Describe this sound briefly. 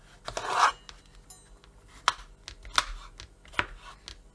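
Kitchen knife chopping peeled zucchini on a plastic cutting board.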